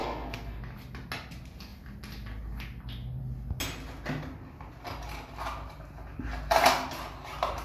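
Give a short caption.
Handling noise: paper packing and a cardboard box rustling, with scattered clicks and knocks of plumbing fittings and tools being picked up and set down.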